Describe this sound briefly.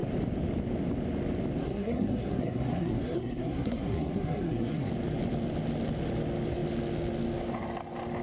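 Rotax 912UL four-cylinder boxer engine of a Kolb Mark III ultralight running throttled back on final approach, under heavy wind rush over the microphone.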